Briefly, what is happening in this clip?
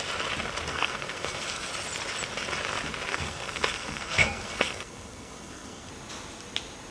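Oatmeal porridge sizzling and bubbling in a small cast-iron pan on a gas burner while it is stirred with a spoon.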